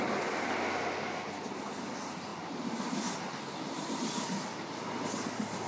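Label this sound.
train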